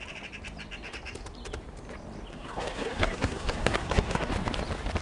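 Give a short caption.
Common ravens: a few faint calls.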